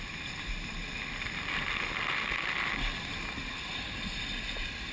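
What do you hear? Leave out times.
Fire hose fog nozzle spraying a wide water pattern onto a burning propane fire.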